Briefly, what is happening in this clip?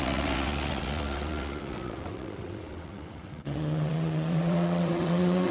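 Engines of several cars driving out one after another, with revving.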